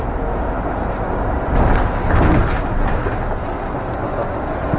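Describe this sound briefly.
Steady low rumble of a city bus heard from inside while it runs, broken by several short knocks and rattles.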